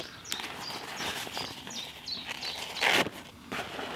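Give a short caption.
Canvas bag and paper wrapping rustling as a wrapped joint of meat is pulled out by hand.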